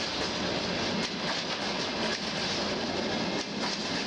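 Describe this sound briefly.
Freight train of open-top wagons rolling past close by: a steady, loud rumble of steel wheels on the rails, clattering over the joints.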